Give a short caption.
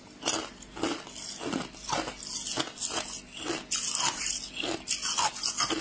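Thin, hollow clear ice being bitten and chewed.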